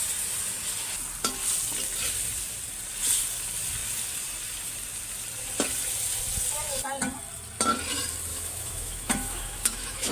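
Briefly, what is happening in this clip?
Cauliflower florets frying in hot oil in a kadhai: a steady sizzle, with a metal spatula scraping and clacking against the pan as they are stirred.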